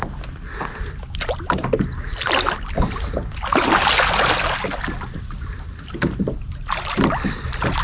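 Thornback ray splashing and thrashing at the surface beside a kayak, loudest about three and a half seconds in, over a steady low rumble of wind and water.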